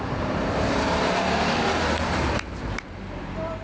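A car driving past on the road, a steady rush of engine and tyre noise that drops away abruptly about two and a half seconds in. A few sharp clicks follow near the end.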